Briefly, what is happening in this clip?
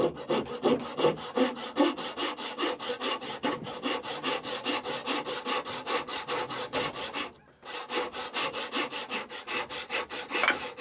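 Backsaw crosscutting a hardwood post in quick, even strokes, cutting the side of a joint along a knife wall.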